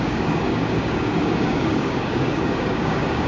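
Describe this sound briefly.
Athens Metro Line 2 train pulling slowly into an underground station and running along the platform with a steady heavy rumble of wheels and motors.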